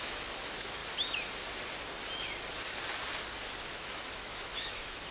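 Forest ambience: a steady hiss with three brief, falling bird chirps.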